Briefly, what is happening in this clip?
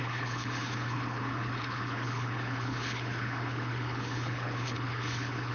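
Cloth dampened with isopropyl alcohol rubbed in short strokes over a remote control's circuit board, making faint repeated scratchy wipes. A few small clicks from the alcohol bottle come first. A steady low hum lies underneath.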